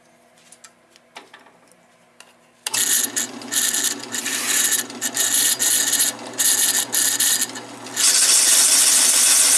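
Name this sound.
drill press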